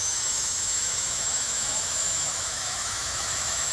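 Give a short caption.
Jet dragster's turbine engine running steadily: a loud, even roar with a high, steady whine through it. It begins abruptly.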